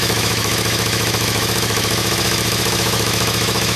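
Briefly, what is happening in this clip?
KTM 1290 Super Duke R's 1301 cc V-twin idling steadily through an Akrapovic Evo exhaust with the baffle fitted.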